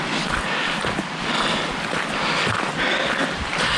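Footsteps crunching on a gravel path at a steady walking pace.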